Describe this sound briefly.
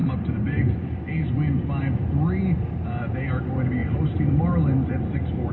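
Talk radio speech playing through the car's speakers, heard inside the cabin over steady road noise.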